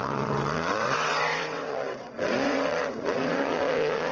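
Formula Offroad buggy's engine revving hard under load as it climbs a steep dirt hill. The revs drop and surge again several times as the throttle is worked.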